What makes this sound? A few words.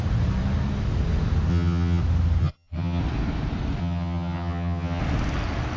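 outdoor ambience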